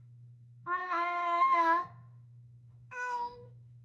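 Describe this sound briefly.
A domestic cat meows.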